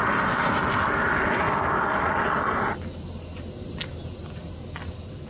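A steady rushing noise that fades slowly and then stops abruptly about two and a half seconds in. It leaves a quieter background of a steady high insect drone with a few faint ticks.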